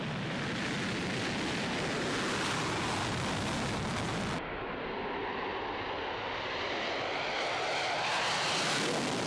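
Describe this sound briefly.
Jet engines of Tu-160 bombers at full takeoff power with afterburners lit, a loud continuous rumble and rush from aircraft on the takeoff run and climbing away.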